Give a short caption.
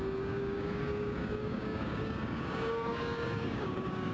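Sportbike engine with steady wind rush on the helmet camera: it runs at a steady pitch.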